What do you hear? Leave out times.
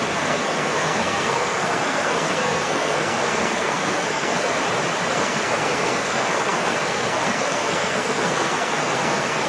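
River water rushing steadily over rocks and shallow rapids: a constant, even rush.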